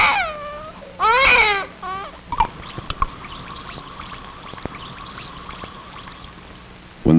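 A voice lets out two long, wavering moans with no words. About two and a half seconds in, two tablets drop into glasses of water half a second apart, followed by faint, crackly Alka-Seltzer fizzing.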